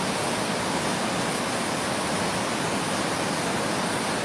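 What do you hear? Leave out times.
White-water river rapids rushing steadily over rocks.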